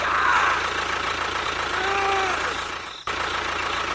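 A small motor running steadily, with a few short tones sliding in pitch over it. The sound breaks off abruptly for a moment about three seconds in, then resumes.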